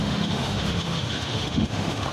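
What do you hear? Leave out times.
Heavy rain drumming steadily on a tin roof.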